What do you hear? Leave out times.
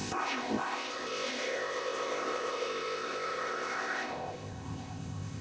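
Norfolk Southern double-stack intermodal freight train rolling past close by: a steady low rumble of diesel locomotive and wheels on rail. A locomotive air horn sounds three long blasts over it, the last the longest.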